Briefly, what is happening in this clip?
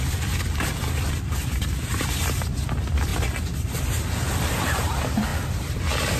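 Nylon stuff sacks and down-filled gear rustling and crinkling as they are handled and packed, in irregular short scrapes and swishes. A steady low rumble runs underneath.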